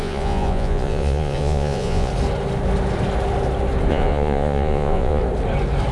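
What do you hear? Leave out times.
A sportfishing boat's engines running steadily under way: a continuous low drone with a steady hum above it.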